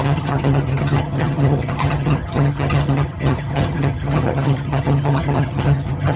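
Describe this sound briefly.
Miele VivaStar W 400 washing machine drum turning in the wash phase. Laundry and water tumble with irregular thuds over the motor's low hum.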